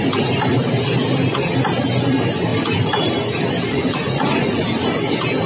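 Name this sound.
clicks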